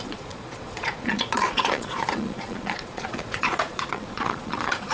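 Dog chewing a hard treat: a run of irregular crunches starting about a second in.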